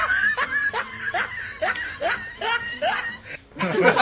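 A man laughing: a long run of short laughs, each rising in pitch, about two or three a second.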